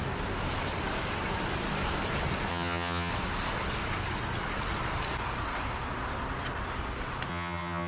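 A steady high-pitched insect buzz, growing stronger about five and a half seconds in, over a constant rushing background noise.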